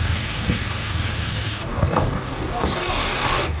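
Engine of a homemade tracked snow vehicle running steadily as it drives on its spiked tracks through snow, with a hiss that eases a little under halfway in and a few brief higher-pitched sounds around the middle.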